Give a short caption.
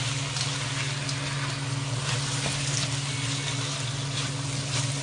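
Marinated shrimp sizzling in a hot wok while a spatula stirs them, scraping and tapping against the pan now and then. A steady low hum runs underneath.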